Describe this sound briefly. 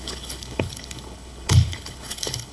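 Hatchet chopping a wooden stick on a stump chopping block.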